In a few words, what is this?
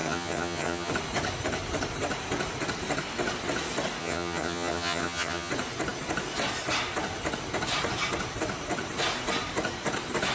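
lathe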